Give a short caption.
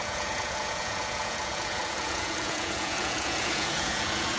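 A 2006 Chrysler 300's 3.5-litre V6 idling steadily, heard close up with the hood open.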